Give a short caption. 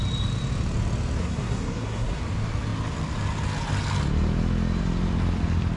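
Small commuter motorcycle riding past close by.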